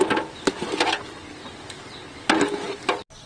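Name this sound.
cooking pot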